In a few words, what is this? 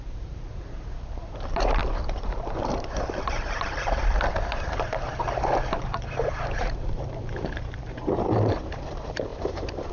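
water splashing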